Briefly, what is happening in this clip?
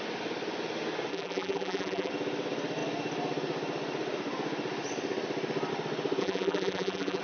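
Steady outdoor background noise.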